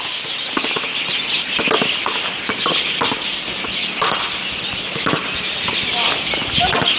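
A volleyball being passed and set back and forth: a string of sharp slaps of the ball against players' forearms and hands, about one a second, over a steady high hiss.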